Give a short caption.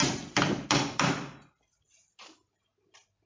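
Claw hammer nailing timber battens for concrete formwork.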